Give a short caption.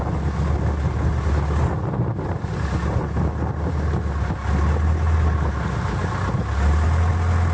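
Long-tail boat engine running, a steady low drone that shifts slightly in pitch a few times.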